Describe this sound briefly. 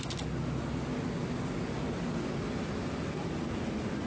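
Steady low rumble of motor vehicles running, with a few faint clicks.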